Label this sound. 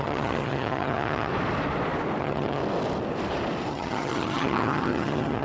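jet airliner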